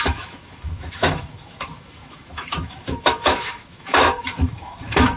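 Sheet-metal engine shroud and gas tank of a 1953 Gravely Model L being worked loose and lifted off: scattered metal clunks and rattles. The two loudest come about four and five seconds in, each ringing briefly.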